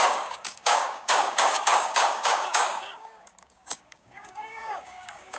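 Rapid string of handgun shots picked up by a police body-worn camera, about three or four a second for roughly three and a half seconds, each with a short echo. The firing stops, and a single sharp click follows about a second later.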